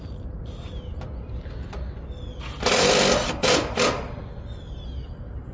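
Cordless drill/driver spinning about three seconds in for half a second, then two short blips, driving in a screw.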